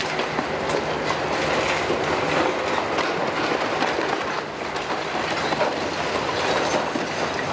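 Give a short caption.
Long-reach demolition excavator, a Hitachi 470 carrying a Kiesel KMC 600 front with a six-cylinder Isuzu diesel, running steadily while its demolition jaw crunches into a brick-and-concrete wall. Broken masonry clatters down continually in irregular knocks.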